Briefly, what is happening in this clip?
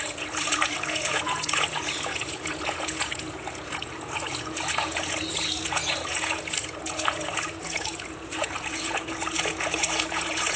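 Water splashing and trickling in a metal basin as hands scoop and pour it over a small puppy being bathed, in a constant irregular run of small splashes.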